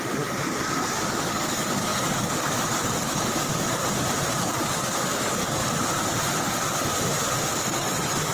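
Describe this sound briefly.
Waterfall and rocky stream rushing: a loud, steady wash of falling and tumbling water.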